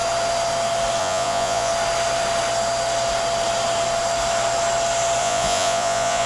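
Vacuum cleaner with a hose attachment running steadily, sucking loose coffee grounds out of an espresso grinder's burr chamber around the bottom burr. A steady rushing of air with a thin whine above it.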